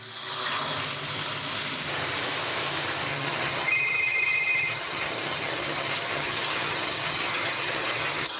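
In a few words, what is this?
bathtub faucet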